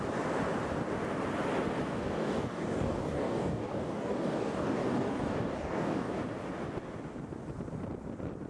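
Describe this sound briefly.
Strong wind buffeting the microphone over the rush of sea surf breaking on a sandy beach.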